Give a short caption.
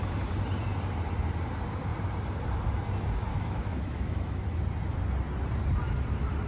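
Steady city street traffic noise with a low rumble.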